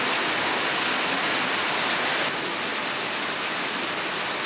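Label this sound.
rain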